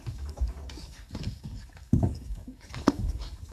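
A dog at rough play up close, with scattered rustles, knocks and handling noise; a woman cries out "Ow!" about one and a half seconds in.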